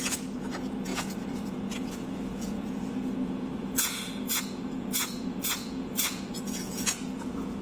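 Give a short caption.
Cold welding machine's tungsten-electrode torch firing rapid pulsed micro-arc weld spots, each a sharp crackling tick.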